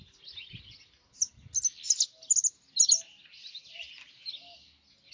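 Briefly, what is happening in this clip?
A caged European goldfinch singing: long runs of quick twittering phrases broken by short pauses.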